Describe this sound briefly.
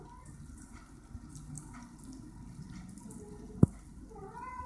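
A cat meows softly a couple of times, short calls that rise and fall in pitch.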